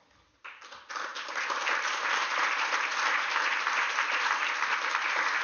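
Audience applause: many people clapping, starting about half a second in and building quickly to steady applause.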